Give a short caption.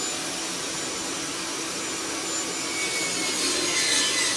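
Table saw running and cutting rabbets along the edges of pine boards.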